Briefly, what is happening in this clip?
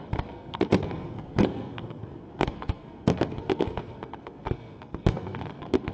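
Aerial fireworks display heard from close to the launch site.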